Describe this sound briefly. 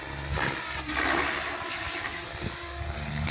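Compass Chronos radio-controlled helicopter flying aerobatics. The whine of its rotor and drive rises and falls in pitch, with several loud whooshes of the blades as it swings through manoeuvres.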